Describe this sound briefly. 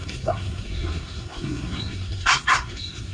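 Backyard chickens clucking and young birds peeping in a poultry yard.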